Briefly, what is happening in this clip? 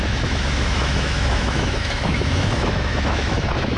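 KTM 1190 Adventure's V-twin engine running under way on a winding road, its note rising and falling with the throttle, mixed with wind and road noise on the bike-mounted camera's microphone.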